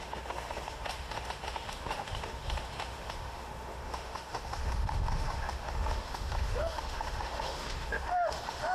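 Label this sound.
voices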